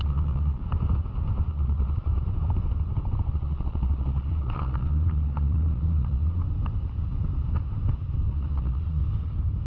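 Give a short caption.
Wind buffeting the microphone over breaking surf, a steady low rumble.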